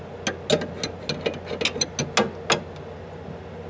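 Steel wrench clicking against the nut of a braided supply line as it is tightened onto a shut-off valve: a string of about ten irregular metallic clicks and taps, ending a little before the last second.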